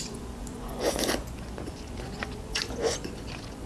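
Close-up eating sounds of cup instant noodles: a handful of short mouth noises as a forkful of noodles is taken in and chewed, the longest about a second in.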